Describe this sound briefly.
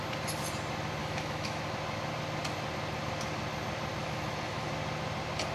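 Heavy construction machinery engines running steadily, with scattered knocks and clinks of steel tie tongs and wooden railroad ties being shifted into place.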